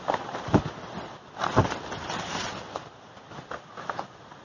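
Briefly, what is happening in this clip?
Footsteps on dry leaf litter and twigs of a forest floor: irregular steps with crackling leaves.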